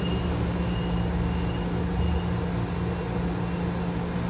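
Steady low engine hum with a droning tone, and a high-pitched beep repeating about every 0.7 seconds that stops about halfway through.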